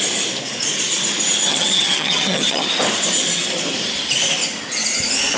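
Electric RC monster trucks racing on a concrete floor, their motors and gears whining, the pitch rising and falling with the throttle.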